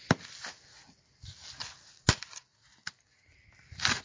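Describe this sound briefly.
Steel garden spade digging and turning soil: the blade is driven in, scrapes and cuts through the earth, and clods crumble and fall.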